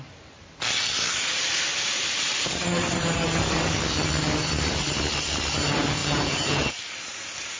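Electric angle grinder switched on about half a second in and running free, then its grinding disc pressed onto a weld on a steel square tube from about two and a half seconds in, grinding the metal with a loud rasping noise and a steady hum. Near the end the disc is lifted off the steel and the grinder keeps running, quieter.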